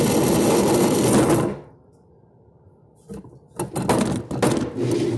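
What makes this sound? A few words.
scraping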